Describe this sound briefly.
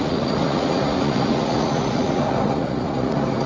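GB Railfreight Class 69 diesel locomotive on a railhead treatment train rolling away.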